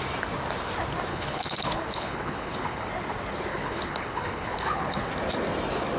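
A cat chewing wet food from a plastic tub: a quick cluster of sharp clicks about one and a half seconds in, then scattered soft ticks. A short high chirp right at the end.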